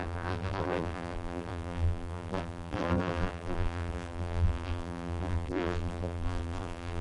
Soundscapes > Urban
Garbage Shelter Gate
Old recording, made probably with phone while taking out the garbage, in early 2015. Contains also throwing away paper and crushing plastic bottles sounds.
door, gate, squeak, squeaky